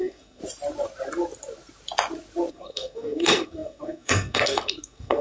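A spoon clicking and knocking against the soup pot as the vegetable soup is stirred: several sharp clicks, most of them in the second half.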